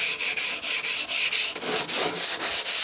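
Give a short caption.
Masking tape being peeled and pulled off a freshly glued wooden workbench edge with light rustles and small clicks.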